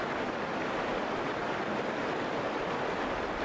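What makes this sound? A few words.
river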